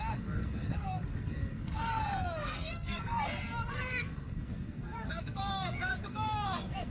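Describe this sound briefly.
Children shouting and calling to each other during a beach ball game, many short distant calls scattered throughout, over a steady rumble of wind buffeting the microphone.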